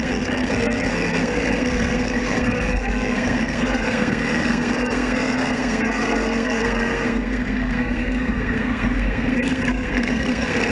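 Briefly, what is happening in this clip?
Open-wheel race car engine at racing speed, heard onboard: a loud steady run whose pitch slowly rises and dips as the car works around the oval, mixed with wind noise.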